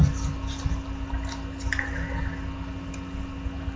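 A soft thump, then a few faint clicks and small handling noises over a steady low electrical hum.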